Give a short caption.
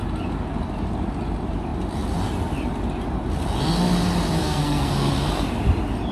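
Truck-mounted crane's engine running with a steady low rumble.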